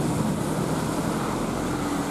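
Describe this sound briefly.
Road traffic on a wet road: intercity buses, cars and motorcycles passing, tyres hissing on the wet asphalt, with horn toots.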